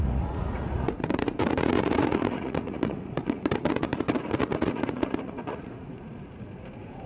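Fireworks starmine barrage, aerial shells bursting in rapid succession: a sharp bang about a second in, then a fast run of crackling reports over a low rumble for about four seconds, dying down to a fainter rumble near the end.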